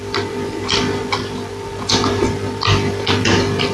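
Chewing and eating mouth sounds, close to the microphone: a person chewing masala dosa with irregular wet lip smacks and sharp mouth clicks, unevenly spaced, several a second at times.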